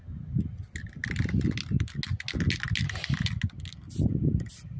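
Wind buffeting the microphone in gusts, with an aerosol spray-paint can hissing from about a second in until about three and a half seconds in.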